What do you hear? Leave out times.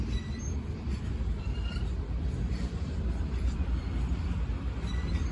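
Coal train's gondola cars rolling past close by: a steady low rumble of wheels on rail, with short high squeals from the wheels now and then.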